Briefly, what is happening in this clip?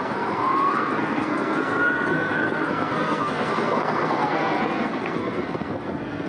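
Bell 214B firefighting helicopter flying overhead, its rotor and turbine running steadily. A fire-truck siren wails slowly up and down behind it several times.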